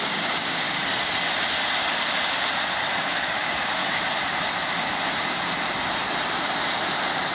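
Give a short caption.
Wet abrasive blasting nozzle (Dustless Blasting) stripping rust from a steel beam: a loud, steady hiss of compressed air, water and grit striking the metal.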